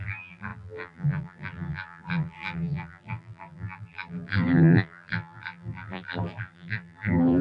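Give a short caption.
Small dog growling and snarling in rapid short bursts as it attacks a snake.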